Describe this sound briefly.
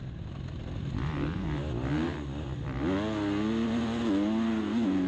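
Motocross bike engine revving hard, its pitch rising and falling with the throttle through the corners and straights.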